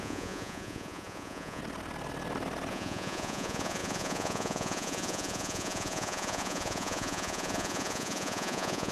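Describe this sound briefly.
Helicopter in flight heard from inside the cabin: loud, steady rotor and engine noise.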